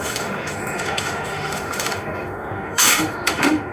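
Water pouring from a glass into chicken curry in an aluminium pressure cooker; the pour ends about two seconds in. Two sharp knocks about half a second apart follow near the end and are the loudest sounds.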